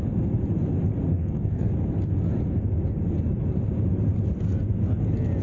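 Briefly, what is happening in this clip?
Jet airliner cabin noise as the plane rolls along the ground: a steady low rumble from the engines, even in level throughout.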